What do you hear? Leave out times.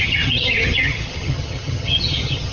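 Small birds chirping over and over in short, quick rising and falling calls, with a low background rumble.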